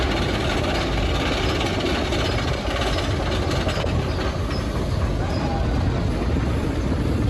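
Great Coasters International wooden roller coaster train running along its wooden track, a steady low rumble.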